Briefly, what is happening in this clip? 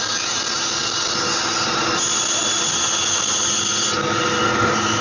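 CNC lathe cutting aluminium bar stock: a steady mechanical whine with a hiss of cutting.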